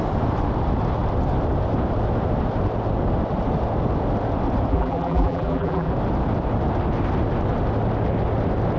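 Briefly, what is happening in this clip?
Honda CG Titan 160 motorcycle riding at a steady speed: wind rush over the microphone with the engine's steady hum underneath.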